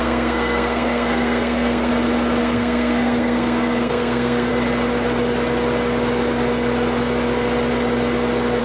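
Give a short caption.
Bobcat compact track loader's diesel engine running steadily at working revs with a constant hum as the machine lifts and places hay bales.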